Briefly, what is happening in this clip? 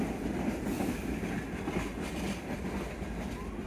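R68 subway train pulling into the station.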